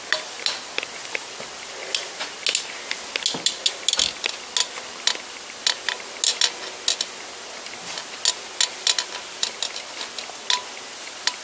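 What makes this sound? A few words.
clicks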